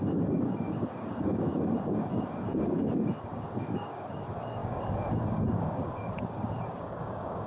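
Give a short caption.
Lockheed C-130 Hercules' four Allison T56 turboprop engines climbing away after a touch-and-go: a low rumble that swells and dips unevenly, with wind buffeting the microphone.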